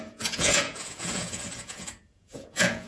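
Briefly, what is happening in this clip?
Quilted fabric rubbing and sliding on the sewing machine table, with irregular clicks and knocks from handling. There are short stretches of steady stitching on an industrial straight-stitch machine as a patch label is sewn on.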